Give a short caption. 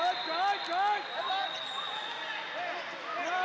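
Busy wrestling-hall hubbub: many overlapping voices shouting from around the mats.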